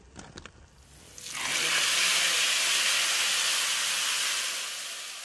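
Hot tadka (oil with dried red chillies and cumin) poured onto kadhi, sizzling loudly, starting about a second in after a few faint clicks, easing slightly near the end and cutting off suddenly.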